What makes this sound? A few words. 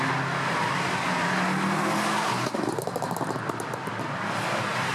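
car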